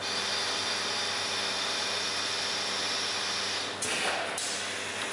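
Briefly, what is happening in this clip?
Multi-spindle CNC router milling bubinga wood.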